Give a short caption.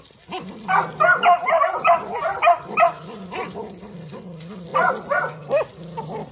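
Beagle puppies yipping and barking in rapid, high-pitched bursts while they play tug-of-war over a cloth toy. The yips come in clusters with short pauses.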